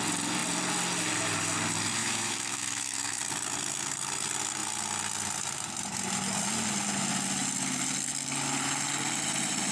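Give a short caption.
Monster truck engine running loud, revving up and down as the truck drives.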